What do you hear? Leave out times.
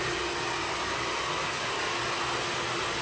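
Steady background hiss with a low hum underneath.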